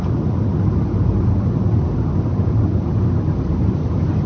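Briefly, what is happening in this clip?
Steady low background rumble with no clear source.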